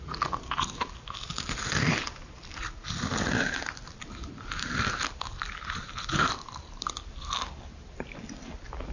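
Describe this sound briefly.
Freeze-dried strawberries being bitten and chewed: crisp, crackling crunches coming in bunches.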